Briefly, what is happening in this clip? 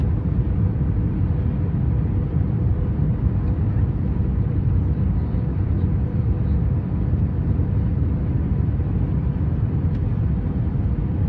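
Cabin noise in an Airbus A320 descending on approach with flaps out: a steady, even, low rush of engines and airflow, with a faint steady hum.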